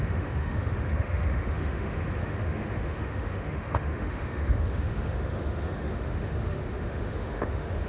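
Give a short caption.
Freight train moving away across a steel trestle bridge: a steady low rumble of its wheels on the rails, with a couple of faint clicks.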